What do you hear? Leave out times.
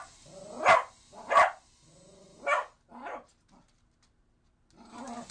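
Cocker spaniel barking at a mini drone.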